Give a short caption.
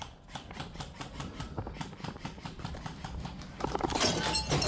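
Quick footsteps running over dry leaves and dirt, a rapid run of crunching steps.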